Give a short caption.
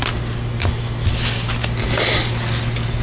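Panini Prizm football cards being flipped through and sorted by hand: scattered light clicks and taps of the slick cards against each other and the table, over a steady low hum.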